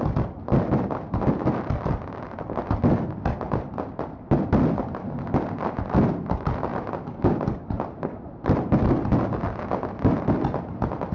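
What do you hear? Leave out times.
Aerial fireworks display.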